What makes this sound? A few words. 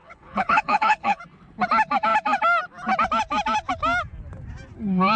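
goose call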